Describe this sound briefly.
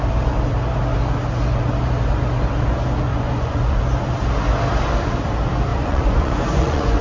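Scania multi-axle sleeper bus on the move: a steady drone of engine and road noise.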